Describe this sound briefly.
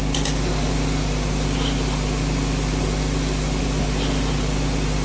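Steady low electrical hum with a few short mouse clicks.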